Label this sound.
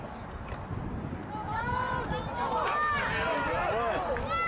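shouting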